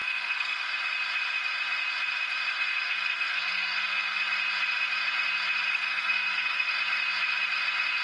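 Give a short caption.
Sampled Class 67 diesel engine sound, the GM-EMD 710-series engine, played by a Zimo sound decoder through an OO gauge model locomotive's small speaker. It runs steadily at an even level, with a thin tone that has little bass.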